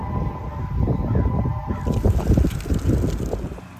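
Wind buffeting the microphone: an uneven low rumble that grows louder about a second in and cuts off suddenly near the end.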